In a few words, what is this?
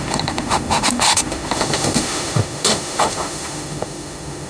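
taps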